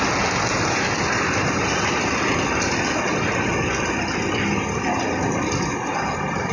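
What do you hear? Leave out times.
Steady rain, with water leaking through the roof and splashing onto a wet tiled floor and metal waiting seats.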